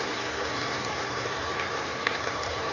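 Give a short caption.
Chopped shallots and ginger-garlic paste sizzling steadily in hot oil in an aluminium pot.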